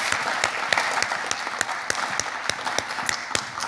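Audience applauding, with one person's claps standing out close to the microphone at about three to four a second; the applause slowly dies away toward the end.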